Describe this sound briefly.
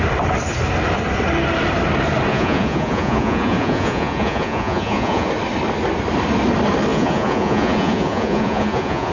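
Express train of LHB coaches hauled by an ALCO WDM-3A diesel locomotive passing close at speed: a loud steady rush of coach and wheel noise, with wheels clattering over the rail joints.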